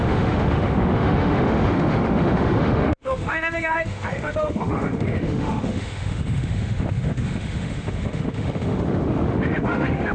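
Heavy wind buffeting on the microphone of a moving motorcycle. It cuts off abruptly about a third of the way in, after which softer wind noise continues under a singing voice.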